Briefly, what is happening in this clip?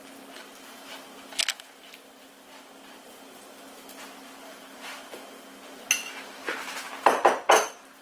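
Occasional clinks and knocks of kitchen utensils against a pan.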